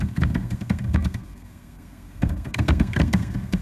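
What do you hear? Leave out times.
Computer keyboard typing, several runs of rapid keystrokes separated by short pauses.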